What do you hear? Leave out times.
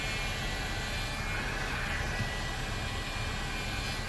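Heat gun blowing hot air steadily while softening hard plastic trim.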